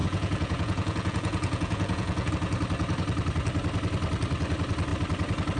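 A small boat's engine running steadily under way, with an even, rapid beat.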